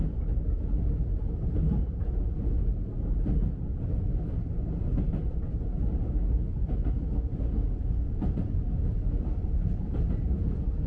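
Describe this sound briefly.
Electric train running along the track, heard from inside the car at the front: a steady low rumble of wheels and running gear, with wheels clacking over rail joints now and then.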